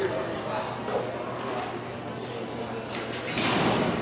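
A barrel-racing horse galloping on soft arena dirt, its hoofbeats in a large echoing metal hall. A louder burst of rushing noise comes near the end.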